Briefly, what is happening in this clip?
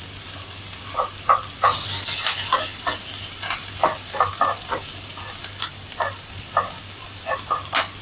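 Light clinks and taps of utensils.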